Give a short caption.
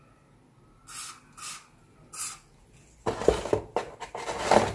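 Aerosol silicone spray squirted through its straw in several short hisses onto an airsoft gas pistol and its magazine to lubricate them, mixed with knocks and clatter of the pistol and magazine being handled.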